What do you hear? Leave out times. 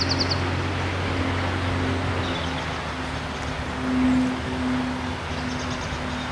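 Outdoor canal-side ambience with a steady low engine hum.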